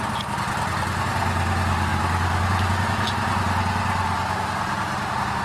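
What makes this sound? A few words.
motorcycle engine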